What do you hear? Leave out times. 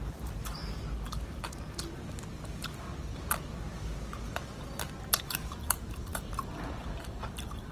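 Close-miked chewing and crunching of fried catfish eaten by hand.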